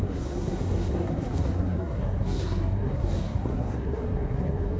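Steady low mechanical hum, with a few brief rustles of tomato leaves and stems as the plant is handled.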